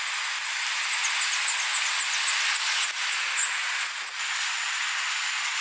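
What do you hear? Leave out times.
Steady high-pitched chorus of tropical insects, with one thin steady tone running above the general buzz.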